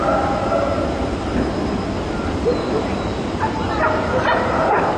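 A dog yipping and whining in short high calls, with three sharp yips close together about four seconds in.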